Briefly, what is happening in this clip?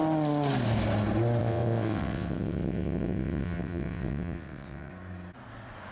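Rally cars driven hard on a gravel stage, one after another.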